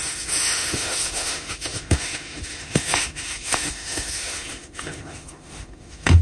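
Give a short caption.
A nylon Filofax card-holder panel being flexed and handled, its stiffened fabric and lining crinkling and rustling with many small clicks.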